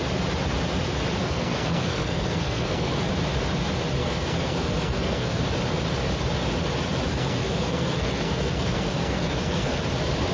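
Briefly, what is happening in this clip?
Waterfall: a steady rush of falling water, with no breaks or separate sounds.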